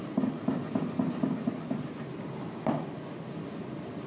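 A rubber eraser rubbed hard back and forth on a tabletop, about eight quick scrubbing strokes at roughly four a second, then a single sharp tap a second later.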